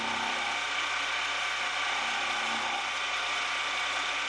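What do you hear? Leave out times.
Milling machine spindle running.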